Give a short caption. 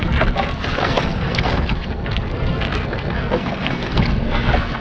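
Choppy waves slapping and splashing against a kayak's bow as it cuts through rough water, a continuous wash of water with frequent short splashes.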